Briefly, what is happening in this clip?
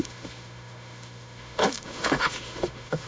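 Bible pages being flipped.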